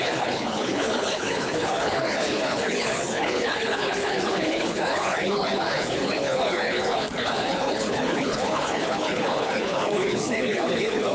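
Many people talking at once: a steady hubbub of audience chatter in a large room, with no single voice standing out.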